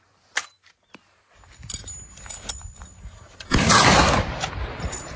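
Metallic clicks and clacks of a Peabody falling-block rifle's action being worked by hand, the loudest a sharp clack about two-thirds of the way through, followed by a brief rush of noise and one more sharp click near the end.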